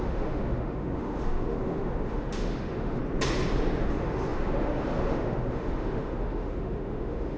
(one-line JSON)
{"title": "CSW stairwell in windstorm, Torun Poland", "date": "2011-04-07 17:20:00", "description": "creaking of the stairwell structure during a wind storm, Center of Contemporary Art Torun", "latitude": "53.01", "longitude": "18.60", "altitude": "51", "timezone": "Europe/Warsaw"}